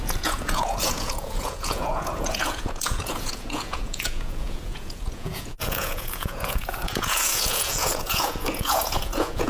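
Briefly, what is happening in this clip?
Close-miked eating: a person biting into crisp golden fried cakes and chewing them with many small crunches.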